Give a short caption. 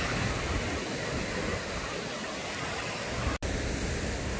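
Ocean surf breaking on a rocky shore.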